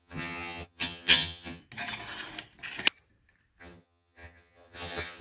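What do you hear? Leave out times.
Metal arm of an Amazon Basics full-motion articulating TV wall mount being handled and swung out, with irregular clinks, rattles and rubbing of its joints.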